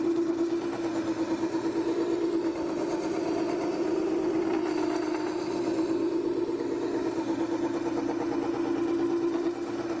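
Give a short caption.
Makita 98202 horizontal-wheel wet sharpener running.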